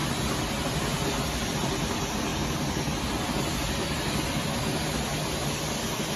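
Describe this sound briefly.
Tunnel furnace for dye-sublimation mugs running: a steady whirring hiss from its fans and wire-mesh conveyor, with a low hum underneath.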